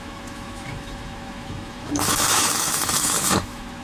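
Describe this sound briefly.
Electric arc welding on thin steel square tube: a single short tack weld.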